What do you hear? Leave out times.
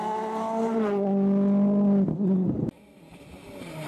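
World Rally Cars' turbocharged engines revving hard through gear changes in a series of passes, the pitch sweeping down under braking and downshifts and climbing again as they accelerate away.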